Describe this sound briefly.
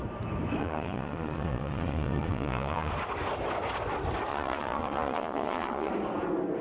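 Fouga CM.170 Magister's twin Turbomeca Marboré turbojets whining on a low pass.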